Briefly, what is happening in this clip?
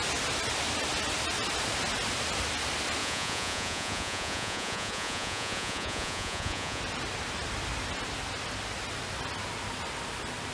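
Steady rushing noise of a tall indoor waterfall, slowly growing fainter.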